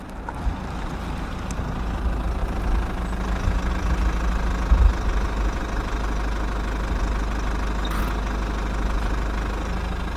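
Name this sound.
engine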